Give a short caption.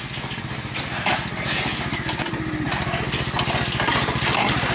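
A motorcycle engine running, with two sharp knocks.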